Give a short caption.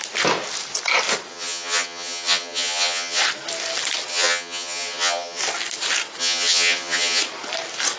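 Slime being worked and squished, making a dense run of irregular wet crackles and small pops.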